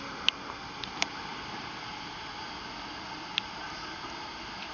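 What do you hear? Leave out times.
Steady running rumble of a Sydney Trains Waratah electric train pulling away from the station, with a few short, high-pitched clicks or squeaks over it.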